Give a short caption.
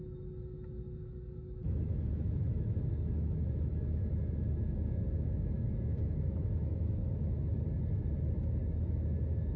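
Jet airliner's engines at takeoff power heard from inside the cabin, a steady roar with deep rumble through the takeoff roll and climb-out.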